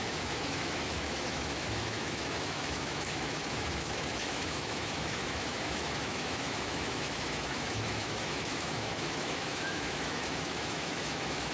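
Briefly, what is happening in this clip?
Heavy rain falling steadily, its intensity starting to ease.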